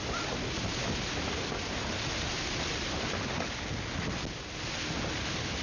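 Typhoon wind gusting and rain lashing against the fabric of a dome tent, heard from inside the tent as a loud, steady rushing roar.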